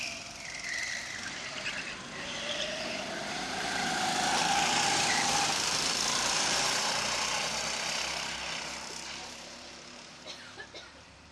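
Go-kart engines buzzing as the karts approach along the track, with the engine note climbing. They are loudest as they pass close by, about four and a half to six and a half seconds in, then fade as they drive away.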